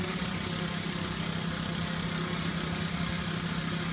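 Eight brushless motors and propellers of an X8 coaxial octocopter, set top and bottom on each arm, running in a steady buzzing drone as it hovers just above the grass.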